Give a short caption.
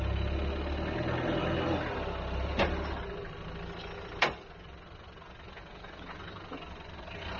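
Land Rover Discovery 1's 300tdi four-cylinder turbo-diesel working at low revs as it crawls up rock steps, the engine note swelling and easing with the throttle, with a few sharp knocks along the way.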